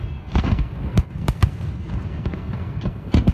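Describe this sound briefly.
Aerial fireworks shells bursting in rapid, overlapping succession: many sharp reports over a continuous low rumble of booms.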